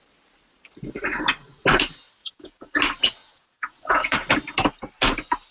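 Hard plastic clacks and knocks, with some brief rustling, as a clear acrylic stamp block and craft supplies are handled and set down on a wooden desk. The clacks start about a second in and come in an irregular string of eight or so.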